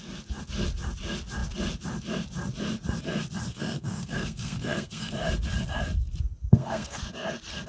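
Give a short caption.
Stone roller rubbed back and forth over a flat grinding stone (sil-batta), grinding salt into a wet paste of green garlic, chilli and spices.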